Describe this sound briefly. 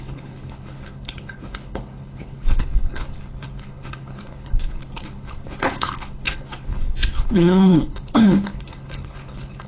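Chewing and mouth sounds of a person eating instant jjajang noodles, with many small clicks of chopsticks against the cup.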